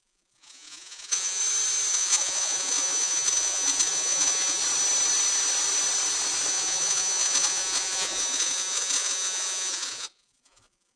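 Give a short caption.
Cordless drill boring into a wooden board with a twist bit.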